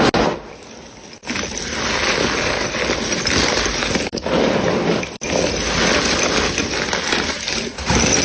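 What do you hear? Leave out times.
Reformed chalk and school chalk sticks being crushed and crumbled by hand: continuous dry crunching and crumbling, with louder crunches now and then.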